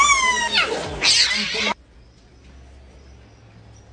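A kitten mewing loudly: one long, high mew that slides down in pitch, then a harsher, noisier cry. It cuts off suddenly about two seconds in, leaving only faint background sound.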